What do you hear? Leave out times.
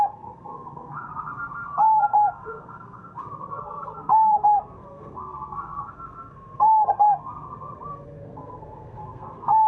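Zebra dove (perkutut) cooing.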